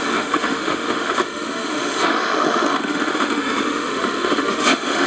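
Shortwave static and hiss from the Sony ICF-F12S portable radio's speaker as its tuning knob is turned between stations, with a few brief sweeping sounds as signals pass by.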